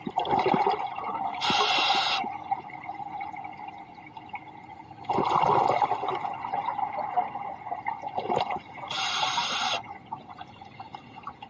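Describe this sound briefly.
Scuba diver breathing underwater through a regulator.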